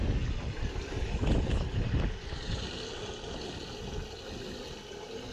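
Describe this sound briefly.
Wind buffeting the microphone over choppy water lapping around a small boat.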